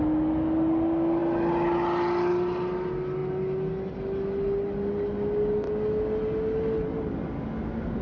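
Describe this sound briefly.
First-generation Lamborghini Murciélago's 6.2-litre V12 with a Power Craft exhaust: a quick rev up and back.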